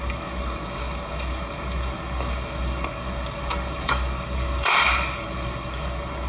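Nylon brush attachment being fitted onto a steam vacuum's clear plastic extraction nozzle: two light plastic clicks, then a sharp snap about four and a half seconds in as it locks into place, over a faint low hum.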